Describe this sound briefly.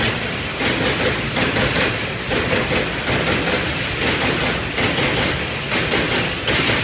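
Global 30 CNC turret punch press running: a rapid, uneven clatter of punch strokes over a steady low machine hum.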